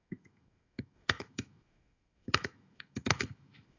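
Computer keyboard and mouse clicks: a string of about ten short, sharp clicks at uneven intervals, some in quick pairs and threes.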